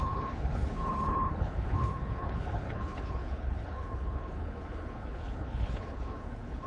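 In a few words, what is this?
backup alarm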